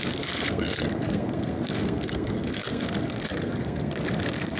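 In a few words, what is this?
plastic bag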